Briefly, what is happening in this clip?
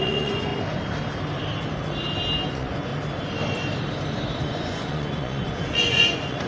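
Steady background hum and hiss with no speech, broken by a few brief high tones.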